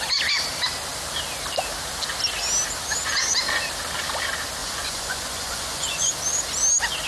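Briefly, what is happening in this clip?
Wild birds calling in the bush.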